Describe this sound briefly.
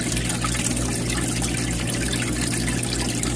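Aquarium filter outflow water trickling and splashing into the tank at the surface, over a steady low hum.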